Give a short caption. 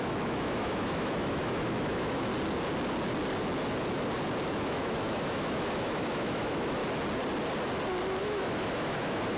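Loud, steady rushing noise of ocean surf, with wind buffeting the camcorder microphone.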